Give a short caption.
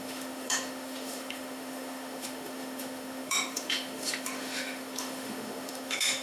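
Forks and spoons clinking and scraping on ceramic plates and bowls while people eat noodles and momos.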